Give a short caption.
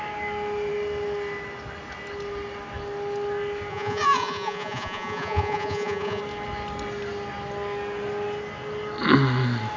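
RC aerobatic plane's motor and propeller whining at a steady, high pitch.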